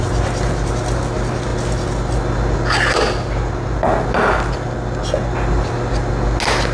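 Spice containers knocking on a stone countertop as they are set down and picked up: a sharp knock about two and a half seconds in, two more close together about a second later (the loudest), and one more near the end. A steady low hum runs underneath.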